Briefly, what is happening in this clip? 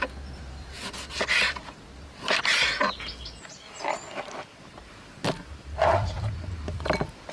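A run of short knocks and clatters as cut lemons and cinnamon sticks are handled on a wooden board and dropped into a glass bowl.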